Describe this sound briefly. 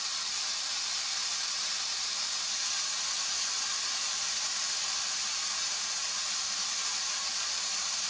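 Steady hiss of air escaping from a Chevrolet Volt's right front tire, its valve stem held open with an air chuck: the overinflated tire is being deflated so its pressure drop triggers the TPMS sensor relearn.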